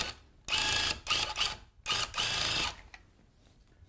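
Handheld electric rug-tufting gun punching yarn through stretched backing cloth, running in four short buzzing bursts, the last and longest just under a second, stopping about three seconds in.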